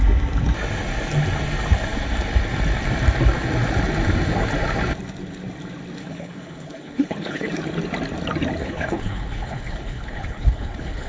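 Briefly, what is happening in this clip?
Underwater ambience picked up by the camera: a steady hiss and low rumble of water with gurgling.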